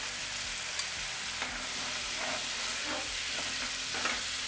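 Grape chutney sizzling and bubbling in a nonstick pan as freshly added sugar dissolves into it, with a metal ladle stirring and knocking against the pan a few times from about a second in.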